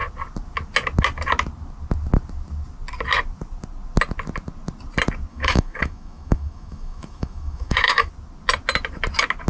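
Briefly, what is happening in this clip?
Metal hand tools and bicycle linkage parts clinking and rattling in short bursts of several light metallic taps, with a few single sharp clicks between them.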